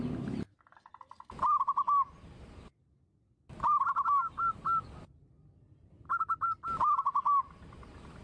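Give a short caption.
Zebra dove (perkutut) calls, presented as a female's: short groups of quick rolling coo notes with pauses between them.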